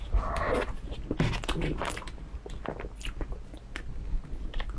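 A person eating soft cream cake: chewing and mouth noises, with many irregular sharp clicks.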